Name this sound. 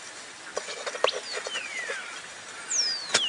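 birds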